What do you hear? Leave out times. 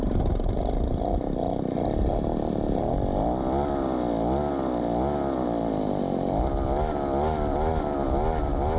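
Eskimo Stingray S33 ice auger's small two-stroke gas engine running with the auger out of the ice. Its pitch wavers up and down unevenly for over half the time.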